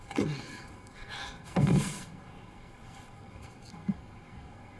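A sharp knock, then a louder thud with a short ring-out just under two seconds in, and a faint click near the end, against quiet room tone.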